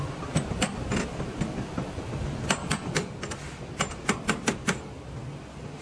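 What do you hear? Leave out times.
Steel locking bars and handles on shipping container doors being worked shut, giving sharp metallic clicks and clanks.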